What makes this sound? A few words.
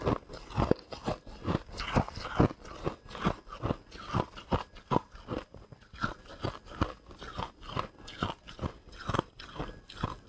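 ice chewing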